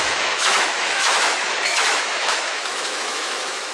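Machine-gun fire in a firefight: a string of sharp shots, roughly two a second, over continuous loud noise.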